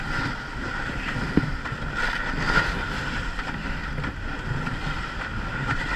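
Ice canoe moving on the river: a steady rush of wind and water with a few light knocks.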